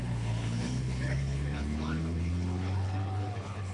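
Deep, steady engine rumble of a motor vehicle in the street, loud and continuous, with a crowd's voices calling and chattering over it.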